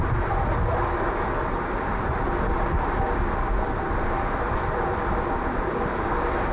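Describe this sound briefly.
Rushing water and a rider's body sliding through an enclosed body water slide tube.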